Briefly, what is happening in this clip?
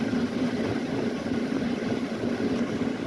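Steady running noise of a passenger train's wheels on the rails, heard from inside the moving carriage by the window.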